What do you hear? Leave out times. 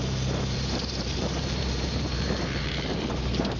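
Off-road buggy's engine running steadily as it drives a rough dirt trail, its pitch stepping up and down a few times as it changes speed, over wind noise and the knocks and rattles of the buggy over bumps, heard from on board.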